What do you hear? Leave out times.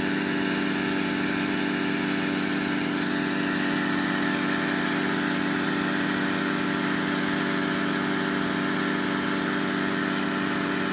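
Engine-driven inflator fan running steadily at a constant speed, blowing cold air into a hot air balloon envelope during cold inflation.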